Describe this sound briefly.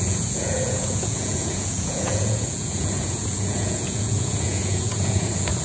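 Steady high-pitched drone of insects.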